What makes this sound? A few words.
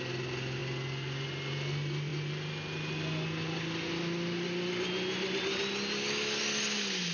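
tractor engine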